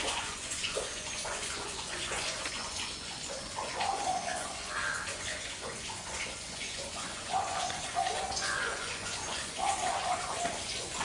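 A steady hiss like running water, with short, soft calls from hens clucking every second or two.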